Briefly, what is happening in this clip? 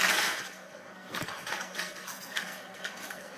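Coloured pencil scratching and rubbing on paper in short scratchy strokes.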